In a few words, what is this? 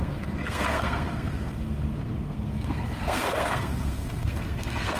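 waves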